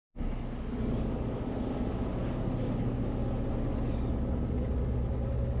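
Boat engine running, a steady low drone with a deep hum, broken by a brief dropout just after the start.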